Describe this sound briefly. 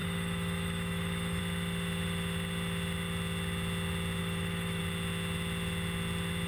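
Align T-Rex 550 RC helicopter's electric motor and rotor, heard up close from on board.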